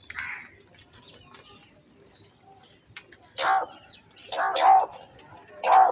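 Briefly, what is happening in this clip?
House crows cawing.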